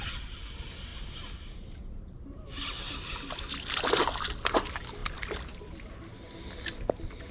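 A hooked crappie splashing and thrashing at the water's surface beside the boat, loudest about three and a half to four and a half seconds in, followed by a few sharp knocks near the end.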